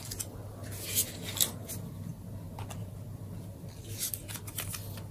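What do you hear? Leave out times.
Oracle cards being handled on a wooden table: short sliding and tapping strokes as cards are swapped and set down, coming in several small clusters over a faint steady low hum.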